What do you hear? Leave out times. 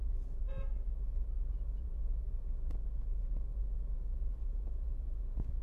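Steady low rumble of a car's engine and road noise from inside the cabin, with three short car-horn toots.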